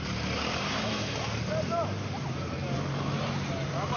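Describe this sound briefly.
Motorcycle engines running amid the voices of a crowd of men.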